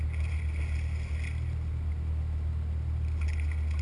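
Water splashing and lapping beside a kayak hull, in two spells, over a steady low hum.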